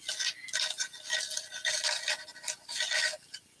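Irregular light clicks and rustles from hands working the wreath, pushing its plastic berry picks outward through the deco mesh.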